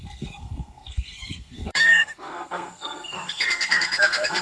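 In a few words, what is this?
wild dog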